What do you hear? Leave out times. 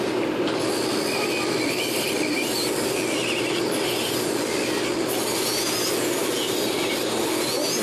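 Electric nail drill running with a sanding band bit against an artificial nail, a steady hum with a high whine that wavers in pitch as the bit is pressed on and eased off the nail.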